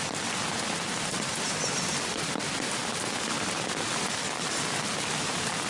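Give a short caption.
Heavy rain pattering down in a steady hiss.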